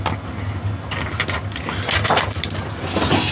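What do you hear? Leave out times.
Light metallic clicks and taps of small watch parts and a metal mesh parts basket being handled and set down on a bench mat, a few scattered strikes with pauses between.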